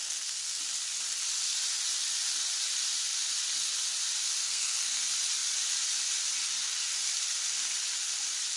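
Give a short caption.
Marinated cauliflower, onion and capsicum pieces sizzling in hot mustard oil on a grill pan as more pieces are laid in.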